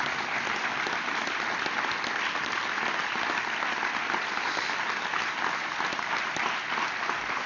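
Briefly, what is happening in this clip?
A large audience clapping in a long, steady round of applause.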